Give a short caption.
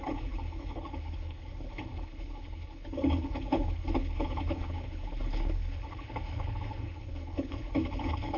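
A fishing boat in rough sea: a steady low rumble with splashing water and spray, broken by irregular knocks.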